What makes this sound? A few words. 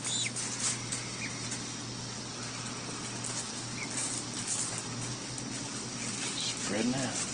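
chicken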